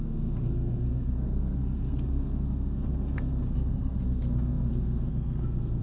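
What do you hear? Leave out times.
Mercedes Actros truck's diesel engine droning steadily at low revs, heard from inside the cab as it drives over a rough quarry track, with a few sharp clicks.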